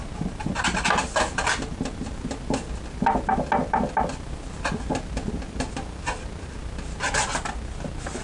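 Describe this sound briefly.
A stiff sheet being bent and folded by hand, giving short clusters of crackles and taps.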